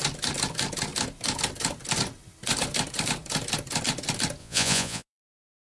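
Typewriter typing: a rapid run of key strikes with a brief pause about halfway through, stopping about four and a half seconds in.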